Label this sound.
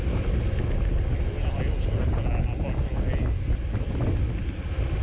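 wind noise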